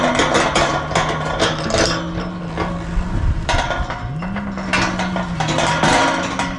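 Steel pipe livestock gate rattling and clanking as it is gripped and swung, a dense run of metallic knocks with a short lull about halfway through. A steady low hum runs underneath.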